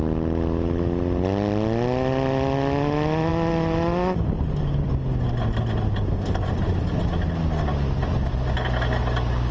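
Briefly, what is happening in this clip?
Off-road buggy's engine running under load on a gravel track, its pitch climbing several times and dropping back sharply as the throttle is worked, over the rough rumble of the ride.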